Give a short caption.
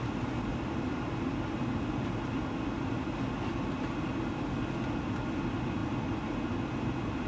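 Steady engine and air noise inside the cabin of a Boeing 757-200 on approach, from its Pratt & Whitney PW2037 turbofans, with a few faint steady tones above the low rush.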